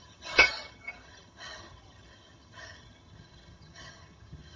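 A kettlebell lifter's hard breathing while cleaning two kettlebells to the rack: one sharp, loud gasp or exhale about half a second in, then softer breaths.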